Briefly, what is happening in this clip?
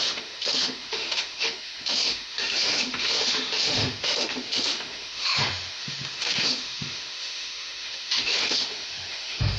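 A spoon scraping and stirring a thick jak seed toffee mixture around a pan in repeated strokes.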